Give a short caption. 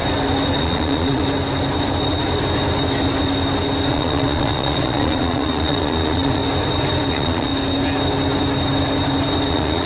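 Diesel engine of a Hastings diesel-electric multiple unit idling at a standstill: a steady fast low beat, with a constant hum and a high whine over it.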